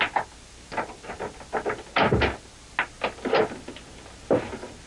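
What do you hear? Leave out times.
An apartment door's locks being worked: a run of short metal clicks and rattles from the knob, deadbolt and chain.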